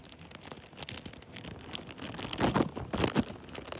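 Packaging being handled: a plastic wrapper and paper inserts rustling and crinkling, with small knocks. The sound gets louder and denser for about a second, starting a little past the middle.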